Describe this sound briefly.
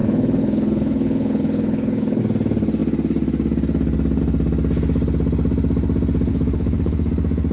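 Two sharp clicks.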